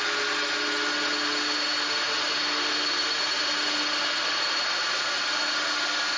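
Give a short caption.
Jet engines of a Boeing airliner at takeoff thrust, a steady loud whine with several held tones over a rushing noise.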